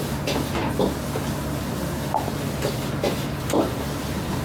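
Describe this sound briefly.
A stainless steel mixing bowl being tossed by hand: starch-coated century egg pieces shift and knock inside it.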